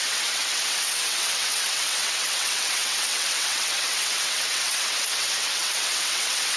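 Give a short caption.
Steady, even hiss like static, unchanging throughout, with no other sound standing out.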